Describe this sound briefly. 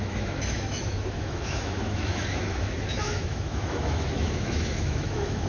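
A long freight train of steel hopper wagons rolls past close by.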